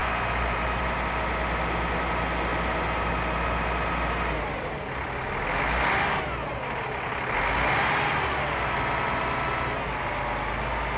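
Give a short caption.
The crane truck's Cat 3126 diesel engine running steadily while driving the crane's hydraulics as the boom raises and extends.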